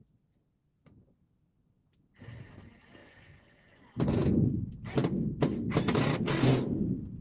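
Cordless impact driver driving a screw through the vent opener's bracket into a wooden batten. The motor spins up about two seconds in, then loud rapid hammering starts as the screw tightens, stopping and restarting a few times before it ends.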